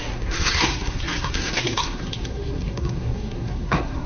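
Soapy water dripping and trickling down a glass shower screen in a marble shower stall, in small irregular drips over a steady low room hum. There is a single soft knock near the end.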